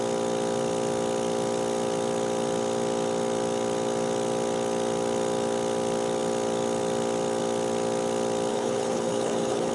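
Electric laboratory vacuum pump running with a steady, even-pitched hum, pulling suction on the filter flask during vacuum filtration.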